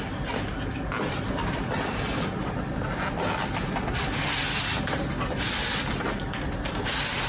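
Cardboard statue box being opened and its foam-packed contents worked out: soft, steady rubbing and scraping of cardboard and foam, with a few light taps.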